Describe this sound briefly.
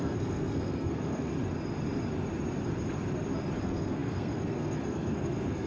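Steady cabin noise of an Airbus A350-900 in cruise: a low, even rush of airflow and engines.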